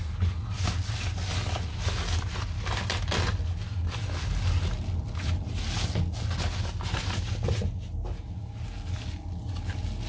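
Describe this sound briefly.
Bubble-wrap packaging crinkling and crackling as a wrapped package is handled and unwrapped.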